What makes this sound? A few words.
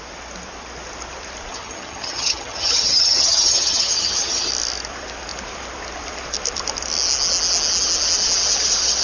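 fishing reel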